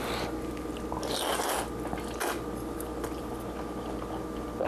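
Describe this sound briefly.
A person slurping rice vermicelli noodles from a bowl of curry noodle soup and chewing them. There are several short slurps.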